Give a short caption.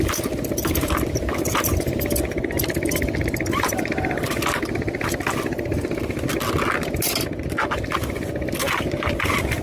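Small boat engine running steadily, with frequent sharp clicks and knocks over it.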